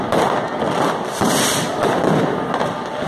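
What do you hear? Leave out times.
New Year's fireworks going off without pause: rockets and firecrackers make dense, irregular bangs and crackling. Now and then a short whistle falls in pitch.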